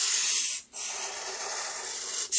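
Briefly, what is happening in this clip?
Felt-tip marker rubbing on paper while colouring in.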